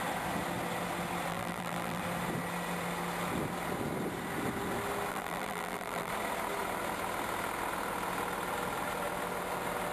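Heavy crane engine running steadily at a low, even hum.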